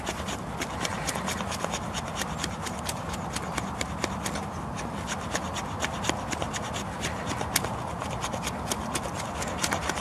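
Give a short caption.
Knife blade carving thin curled shavings off a stick of wood: a long run of short, irregular scraping strokes.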